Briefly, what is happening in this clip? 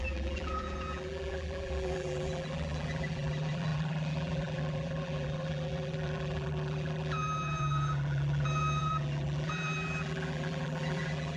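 Diesel engine of a heavy earthmoving machine running steadily, its back-up alarm beeping as the machine reverses. The beeping comes in three spells.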